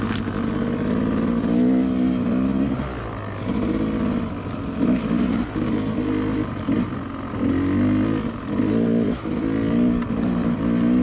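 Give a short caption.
Two-stroke dirt bike engine running under load, its revs rising and falling constantly as the throttle is worked and gears change.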